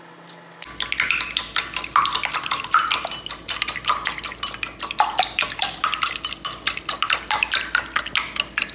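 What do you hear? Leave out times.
Kitchen preparation sounds: a knife tapping on a wooden cutting board and utensils clinking against ceramic bowls, in many sharp taps and clatters.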